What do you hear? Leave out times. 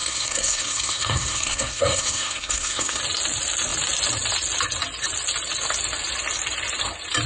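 Steak frying in foaming butter with thyme and garlic in a stainless steel pan: a faint, steady high sizzle with scattered small pops.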